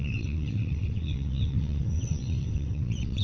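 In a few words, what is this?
duckling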